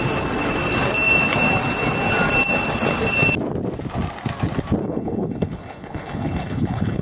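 Sleigh bells on a horse-drawn sleigh jingling with a steady ringing, cutting off abruptly about three and a half seconds in. Then quieter, irregular hoof clatter of a team of Clydesdale draught horses walking in harness on pavement.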